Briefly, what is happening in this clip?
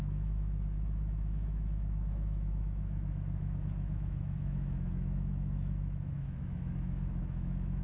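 Semi truck's diesel engine heard from inside the cab while the rig creeps through a parking lot, a steady low hum.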